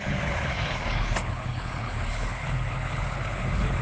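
Hydraulic excavator's diesel engine running steadily while it digs a trench, a constant low hum.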